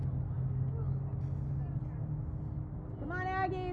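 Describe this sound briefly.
Distant shouting of players on a soccer field.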